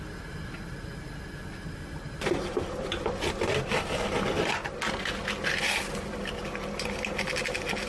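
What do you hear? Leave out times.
Paper-foil lid of an instant cup noodle being peeled back and its packaging handled.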